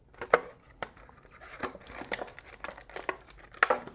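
Clear plastic SSD packaging being handled and opened by hand: light crinkling and rustling with scattered sharp plastic clicks, the loudest about half a second in and another near the end.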